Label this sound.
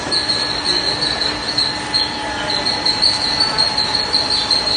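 belt conveyor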